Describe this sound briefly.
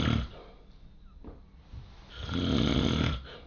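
A man snoring in deep sleep.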